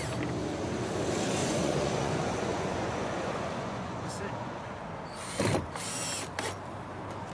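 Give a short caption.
Cordless drill driver screwing a drop bolt onto a timber gate in short trigger bursts.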